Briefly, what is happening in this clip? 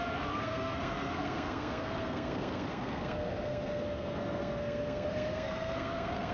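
BMW 3.0-litre V10 of a 2003 Williams FW25 Formula One car, heard onboard at speed.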